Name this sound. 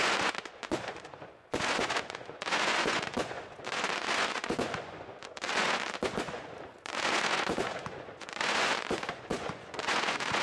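fireworks cake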